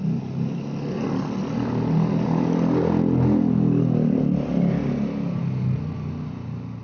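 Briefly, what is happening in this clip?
Motorcycle engines passing along a street.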